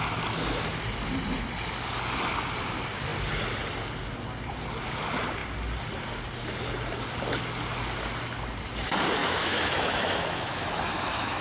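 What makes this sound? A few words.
lake waves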